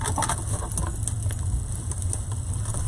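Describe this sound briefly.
Hands tying fabric strips onto a wire wreath frame.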